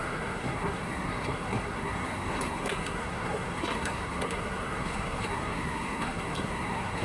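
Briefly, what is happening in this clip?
An engine running steadily, with scattered sharp metal clinks of spanners working on the hydraulic hose fittings of a concrete pump.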